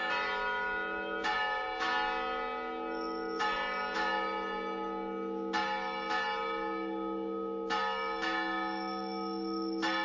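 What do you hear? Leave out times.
Church tower bells rung by hand in a traditional Spanish toque, each stroke ringing on into the next.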